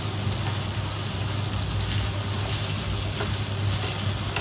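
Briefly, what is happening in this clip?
Rice, chicken and peppers sizzling steadily in oil in an enamelled steel paella pan while a wooden spoon stirs and scrapes through them, with small clicks and an occasional sharper knock of the spoon on the pan. The rice is frying off before the stock is added.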